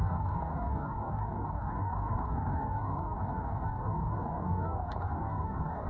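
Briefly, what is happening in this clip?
Steady, muffled underwater rushing of air and bubbles heard through a waterproof camera housing, with a fluctuating low rumble underneath.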